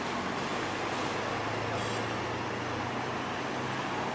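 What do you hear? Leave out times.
Scania K230UB single-deck diesel city bus driving past at close range, its engine running with tyre and road hiss over steady traffic noise.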